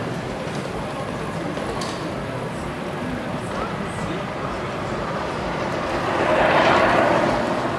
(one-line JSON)
{"title": "Avenue Louise, Bruxelles, Belgique - Car free day - journée sans voitures", "date": "2021-09-19 15:29:00", "description": "Bikes, people passing by, trams, police siren in the end.\nTech Note : Sony PCM-D100 internal microphones, wide position.", "latitude": "50.83", "longitude": "4.36", "altitude": "77", "timezone": "Europe/Brussels"}